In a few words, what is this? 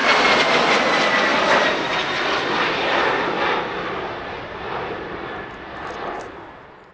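jet engine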